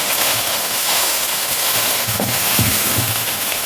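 Chicken pieces and ginger-garlic paste sizzling in hot oil in a wok-style pan while a wooden spoon stirs them, with a few light knocks of the spoon against the pan in the second half.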